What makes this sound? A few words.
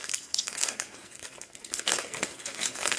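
foil wrapper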